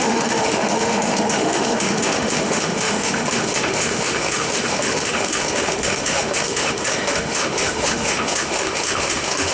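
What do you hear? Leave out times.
Soviet submarine ship's clock movement ticking rapidly and evenly, its lever escapement beating with the freshly cleaned and oiled movement running.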